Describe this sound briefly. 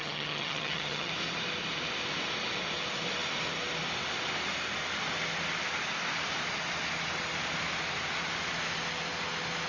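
Rosenbauer Panther 8x8 airport crash tender running its twin Volvo inline-six engines steadily while pumping, under the hiss of its water jets from the boom and front nozzle.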